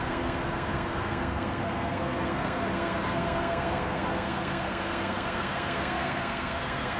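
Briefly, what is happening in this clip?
Steady loud rumble and drone of trains standing at a station platform, with a few constant hum tones running through it.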